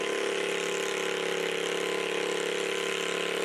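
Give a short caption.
Small garden pulling tractor's engine running steadily at full throttle as it drags a weighted pulling sled, at a constant pitch and growing gradually louder as it comes closer.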